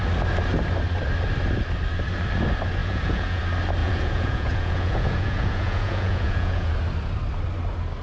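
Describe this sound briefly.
4WD engine and road noise heard from inside the cab while driving a dirt track, with the engine note climbing steadily in pitch as it pulls.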